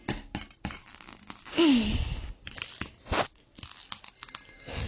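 Shards of a broken plastic DVD cracking and snapping as they are picked at and broken up, a string of sharp irregular clicks and crunches.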